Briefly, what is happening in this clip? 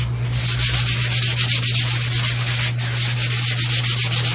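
Fine sandpaper (400 or 320 grit) rubbed by hand in quick back-and-forth strokes over a varnished MDF board, taking the roughness off the varnished surface.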